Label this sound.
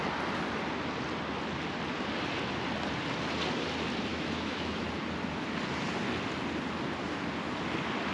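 sea waves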